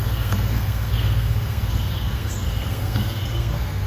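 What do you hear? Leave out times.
Low, steady hum of honeybees around an open hive, with a bird chirping over and over in the background.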